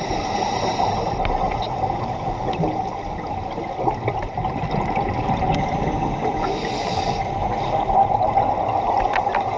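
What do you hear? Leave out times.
Scuba divers breathing through regulators underwater, heard through a camera housing.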